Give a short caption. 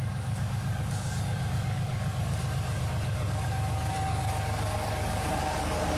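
2TE10U twin-section diesel locomotive, with its two-stroke opposed-piston 10D100 engines running, passing at close range at the head of a freight train.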